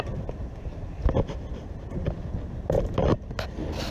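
A few scattered knocks and scuffs from someone climbing up onto a platform. The loudest is a pair of thumps about three seconds in.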